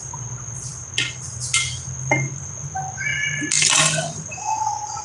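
A few light knocks and clinks on a stone kitchen counter, the loudest about three and a half seconds in as an onion is set down. A steady low hum and a faint steady high whine run underneath.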